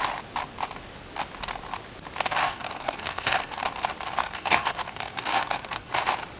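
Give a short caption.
V-Cube 7 being turned quickly by hand, its plastic layers giving a fast, irregular run of clicks and scrapes.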